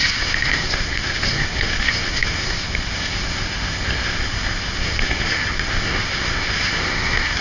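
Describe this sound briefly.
Mountain bike rolling down a rocky singletrack, heard from the bike: a steady rattling hiss of tyres on loose stones and the bike shaking over the bumps.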